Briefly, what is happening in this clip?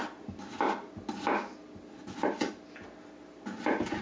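Butcher knife chopping through potatoes and knocking on a wooden cutting board.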